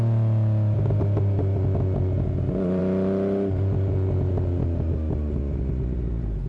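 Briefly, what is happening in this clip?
Yamaha MT-09's three-cylinder engine through an Akrapovič exhaust: it revs up.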